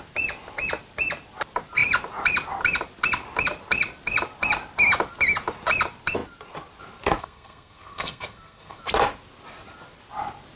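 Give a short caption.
A hand tool undoing bolts on a motorcycle frame.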